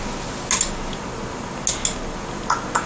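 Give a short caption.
Computer mouse clicks, about ten sharp, irregular clicks, some in quick pairs, made as chess pieces are moved in a fast online bullet game.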